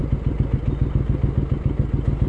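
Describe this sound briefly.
Triumph Scrambler 900's parallel-twin engine breathing through an Arrow aftermarket exhaust.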